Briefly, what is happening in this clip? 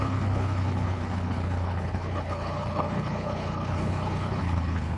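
2005 Suzuki DL650 V-Strom's 645 cc V-twin through its stock silencer, heard close to the exhaust.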